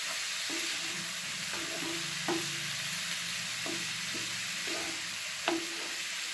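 Chopped vegetables sizzling steadily in a hot frying pan, stirred with a wooden spatula that scrapes and knocks against the pan about once a second.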